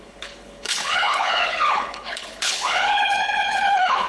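Bamboo shinai strike cracking sharply about a second in, followed by long drawn-out kiai shouts from the kendo fighters. The second shout is held for over a second, and a rising yell comes right at the end.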